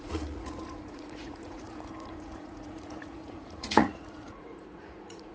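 Broth in a clay cooking pot, with liquid sounds, then a single sharp splash about four seconds in as a handful of pale grains is dropped into it.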